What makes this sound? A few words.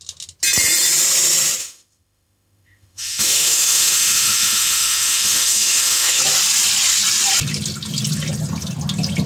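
water tap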